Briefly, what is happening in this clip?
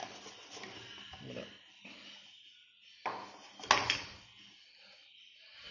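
Hard plastic mini 4WD body shell and parts being handled and set down on a cutting mat: light knocks and clatter.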